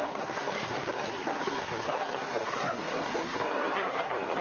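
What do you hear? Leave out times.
John Deere T670 combine harvester running under load while threshing, a steady dense mechanical noise with a low steady hum beneath it. Wind buffets the microphone.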